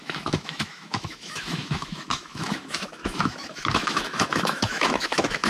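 Pack horse's hooves clopping on a rocky trail in an irregular walking rhythm, getting louder about halfway through as it comes up close and passes.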